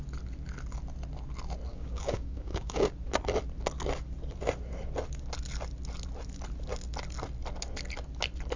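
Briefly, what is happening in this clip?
Close-up crunching and chewing of crispy deep-fried mutton fat pakoda: many sharp, irregular crunches as the batter is bitten and chewed, with wet mouth sounds between.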